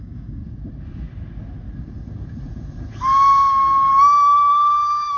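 Steam locomotive whistle sounding one long steady note, starting about two and a half seconds in and stepping up slightly in pitch partway through, blown as the warning for a level crossing. Before the whistle, a low rumble.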